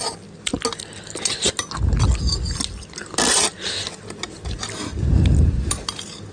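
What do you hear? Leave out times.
Metal fork and spoon clinking and scraping against a ceramic bowl, many short clicks, with eating sounds as mouthfuls of soupy Maggi noodles are taken.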